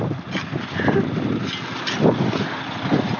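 A 4x4 vehicle driving slowly over a rough dirt track, its engine running under a steady rumble with irregular knocks and rattles from the bumps.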